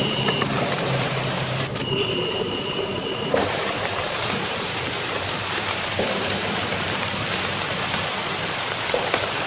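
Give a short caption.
A steady, high-pitched chorus of field insects trilling in wet grassland, with scattered faint ticks over it.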